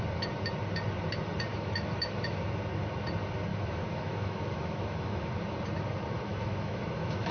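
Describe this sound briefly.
Steady low hum of a kitchen appliance running.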